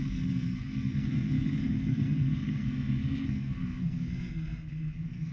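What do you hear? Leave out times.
Skis running down a groomed snow slope, heard on a pole-held action camera.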